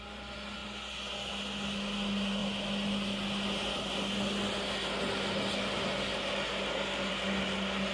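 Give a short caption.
John Deere 8430 tractor's 9.0-litre six-cylinder turbo-diesel running at full throttle under heavy load, pulling a 915 V-Ripper subsoiler through the ground.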